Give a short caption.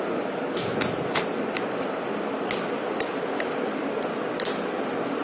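A handful of short, sharp clicks and taps.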